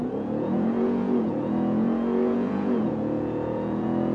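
2021 Ram TRX's supercharged 6.2-litre Hellcat V8 at full throttle on an acceleration run, heard from inside the cabin. The engine note climbs steadily with the revs and drops briefly twice, about one and a half and three seconds in, as the eight-speed automatic shifts up.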